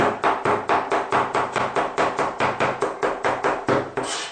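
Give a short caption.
Kitchen knife rapidly chopping onion on a cutting board.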